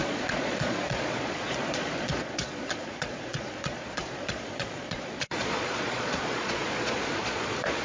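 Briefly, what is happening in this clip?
Wooden pestle pounding whole red chillies and garlic in a mortar.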